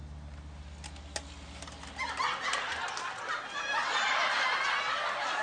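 A low held note ends a little under two and a half seconds in, and a group of people then starts laughing and keeps laughing.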